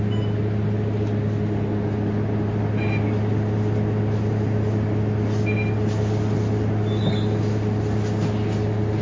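A steady low machine hum with a few overtones, unchanging in pitch and level, with a few brief high chirps over it.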